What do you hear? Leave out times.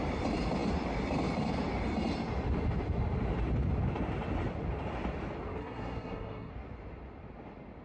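JR Freight EF210 electric locomotive and a long train of container wagons passing at speed.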